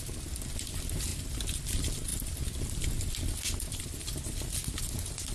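Wood fire in a fireplace crackling: irregular sharp pops and snaps over a low steady rumble, the loudest pop a little past halfway.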